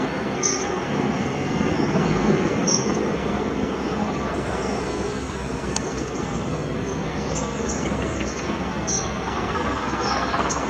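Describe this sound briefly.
Distant AgustaWestland AW101 Merlin helicopter hovering, heard as a steady rotor-and-turbine drone. Small birds chirp close by throughout.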